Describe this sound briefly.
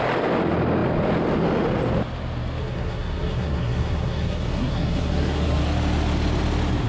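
Two 2010 Trane XB14 heat pump outdoor units running in heat mode: condenser fans and compressors running steadily with a low hum.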